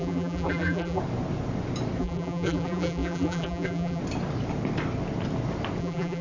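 A scattered handful of light clicks and clinks of chopsticks and tableware against bowls and plates during a meal.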